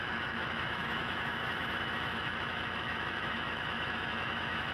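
Steady hiss of receiver static from a Uniden Bearcat 980SSB CB radio's speaker on lower sideband, with a faint low hum underneath, while no station is transmitting.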